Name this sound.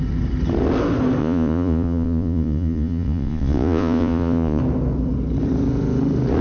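motorcycle exhaust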